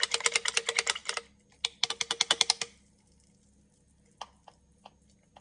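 A straw stirring a drink in a glass bottle, clicking rapidly against the glass for about two seconds, then a second shorter run of clicks about two and a half seconds in. A few faint taps follow.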